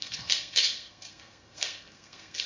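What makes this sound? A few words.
puzzle cube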